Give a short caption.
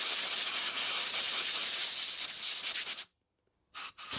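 Compressed-air blow gun hissing as it blasts through a Briggs & Stratton lawn mower carburettor to clear dirt from its passages.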